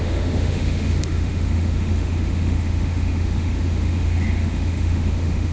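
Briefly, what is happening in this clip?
Diesel engine of heavy equipment running steadily close by, a deep even rumble with a fast low pulse and no revving. A few short sharp clicks or clanks sound over it.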